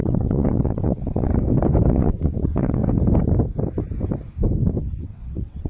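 Wind buffeting the microphone: a loud, gusty rumble that eases off over the last couple of seconds.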